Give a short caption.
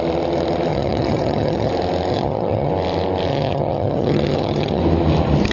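Autocross buggy engine heard onboard at race pace, revving up and down repeatedly through the corners and shifts, with other buggies' engines running close by.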